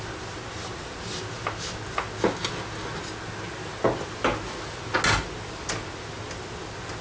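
Irregular light knocks and clicks of lemons and a knife being handled and set down on a plastic cutting board and stone counter, with one louder knock about five seconds in.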